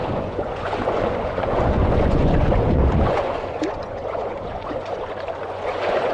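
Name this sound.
waves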